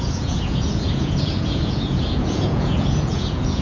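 Many small birds chirping in a dense, continuous chorus of short calls, over a steady low rumble of background noise.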